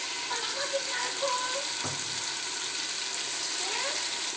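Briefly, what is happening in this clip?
Peas and potatoes frying in masala in a pressure-cooker pot, a steady sizzle throughout.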